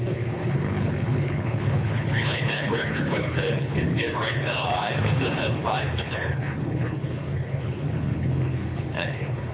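A row of front-wheel-drive stock bump'n'run cars idling together on the start line, a steady low rumble. Indistinct voices sound over it from about two to six seconds in.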